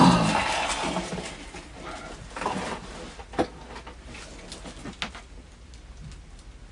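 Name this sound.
human voice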